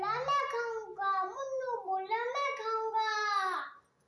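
A young girl singing on her own, without accompaniment, in three or four phrases of long, gliding held notes. She stops just before the end.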